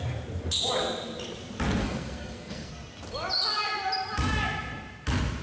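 A basketball bounced on a hardwood gym floor by a shooter at the free-throw line: a few separate, unevenly spaced bounces, the loudest about one and a half seconds in and twice near the end, echoing in the hall.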